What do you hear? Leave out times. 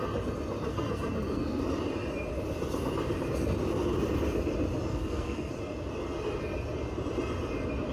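Double-stack container train's well cars rolling past: a steady rumble and clatter of steel wheels on rail.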